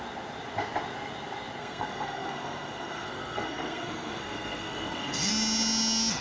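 New York City subway train approaching the station: a steady rumble with a few sharp clicks about half a second in. About five seconds in, the train's horn sounds one loud, steady tone for about a second.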